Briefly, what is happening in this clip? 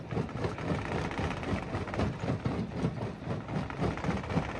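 Rock crusher running under load, a steady machine drone with a dense, rapid clatter of knocks from rock being broken.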